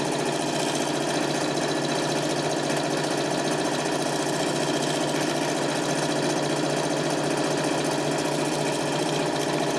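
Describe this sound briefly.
Super 8 film projector running: a steady mechanical whirring clatter with no change throughout.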